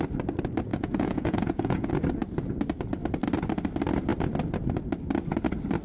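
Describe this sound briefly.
Fireworks display with many aerial shells bursting together.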